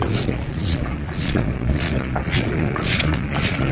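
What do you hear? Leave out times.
A dog licking a person's bare foot.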